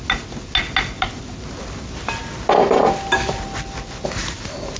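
Glass mixing bowls clinking as a spoon knocks and scrapes against them: several sharp clinks, then a louder clatter about halfway through, with the glass ringing on briefly after it.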